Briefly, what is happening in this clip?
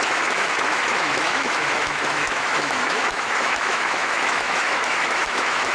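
A theatre audience applauding steadily, a dense sustained clapping from a full house.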